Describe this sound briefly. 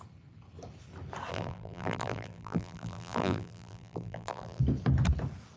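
Irregular clicks, knocks and rustling handling noise picked up by a video-call microphone.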